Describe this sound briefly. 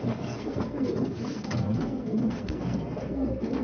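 Domestic pigeons cooing.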